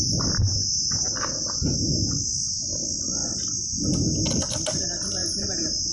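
Steady high-pitched chirring of insects, with faint low murmuring, a small knock about half a second in and a sharp click about four and a half seconds in as the motorcycle's ignition key is handled.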